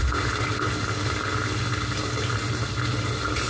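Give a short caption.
White cabbage wedges dipped in egg frying in a covered pan, sizzling steadily with fine crackles.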